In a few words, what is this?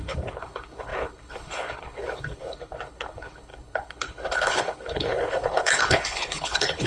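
card pack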